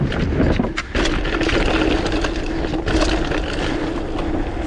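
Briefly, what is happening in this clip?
Mountain bike being ridden down a dirt trail: a steady rush of tyres over dirt with frequent clicks and rattles from the bike, and a steady low hum.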